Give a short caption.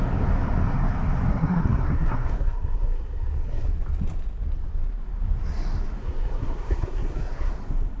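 Taxi driving slowly along a city street.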